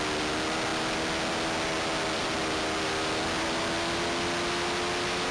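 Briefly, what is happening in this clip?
OS 95 glow engine of a Great Planes Cosmic Wind model racer running steadily in flight, heard from an onboard camera over a constant hiss of air.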